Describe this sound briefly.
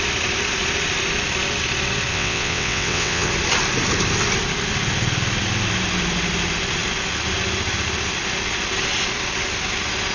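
Steady outdoor background hum and hiss, with a few faint clicks.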